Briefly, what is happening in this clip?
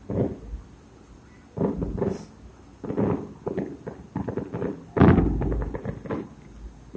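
Consumer fireworks going off in an irregular string of sudden bangs and pops.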